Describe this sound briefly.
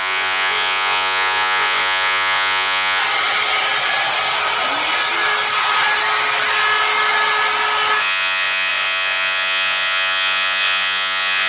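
John Frieda Salon Style 1.5-inch hot air brush running.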